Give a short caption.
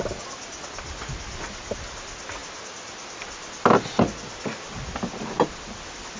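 Cookware handled on a wooden table.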